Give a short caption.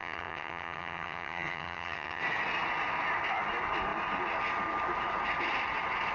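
A mediumwave radio receiver tuned to All India Radio on 1566 kHz over a very long distance: dense static noise with the weak broadcast signal buried in it, muffled and cut off above the voice range, and a steady whistle tone from an interfering carrier.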